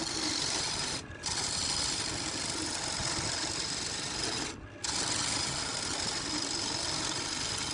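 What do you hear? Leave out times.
Wood lathe spinning a wooden vase blank while a turning chisel cuts it, a rough, even hiss of shavings peeling off over the lathe's hum. The cutting stops and starts in many short breaks.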